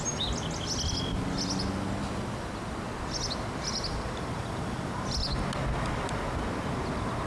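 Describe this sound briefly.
Birds chirping in repeated clusters of short high notes over steady outdoor background noise.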